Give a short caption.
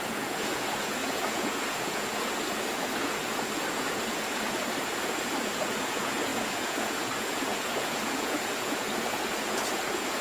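A small stream running, a steady rush of flowing water, with a thin, steady high tone above it.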